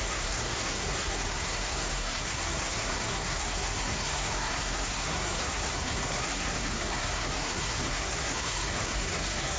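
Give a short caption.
Porsche 993 GT2 Evo tribute race car's flat-six engine, heard from inside the cockpit, accelerating hard at full throttle.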